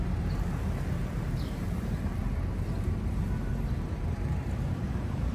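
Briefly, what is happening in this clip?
Outdoor city street ambience: a steady low rumble of traffic, with a few faint short high chirps.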